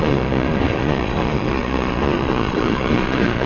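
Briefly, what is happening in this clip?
Freight train rolling past at a grade crossing: a loud, steady rumble of railcar wheels on the rails.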